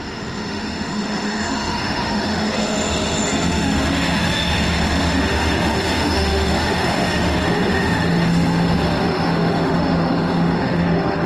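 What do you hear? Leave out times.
Freight train's diesel locomotive approaching and slowly rolling up to the crossing.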